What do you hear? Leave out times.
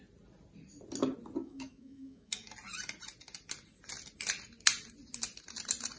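Hard plastic parts of an electric pencil sharpener's cutter assembly being handled and taken apart.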